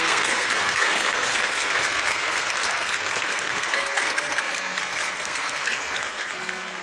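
A church congregation applauding, the clapping slowly dying down toward the end.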